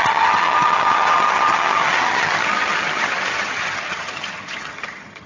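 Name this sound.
audience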